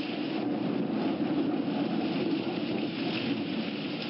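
Heavy rain with a low rumble of thunder, a loud steady wash of noise.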